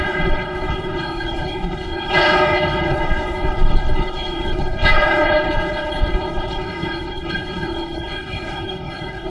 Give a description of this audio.
Sunday bells at a sportsground next to the Museggmauer in Luzern